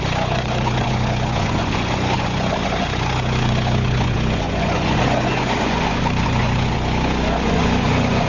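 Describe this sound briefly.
Mud recycler's shale shaker running: a steady, even machine hum, with mud and cuttings washing across the vibrating mesh screens.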